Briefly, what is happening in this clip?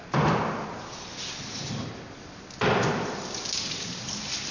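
Clothes iron knocked against a canvas hung on a wall and pushed across it: about six sudden, unevenly spaced thuds, each fading off into a rubbing scrape.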